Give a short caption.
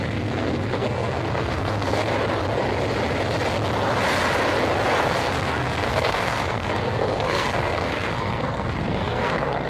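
Saab Gripen single-engine fighter jet taking off in afterburner: a loud jet roar with the crackling rasp of afterburner nozzle jack.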